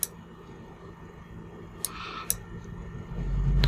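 Three sharp computer mouse clicks, about a quarter second in and twice about two seconds in, over faint hiss; a low rumble rises near the end.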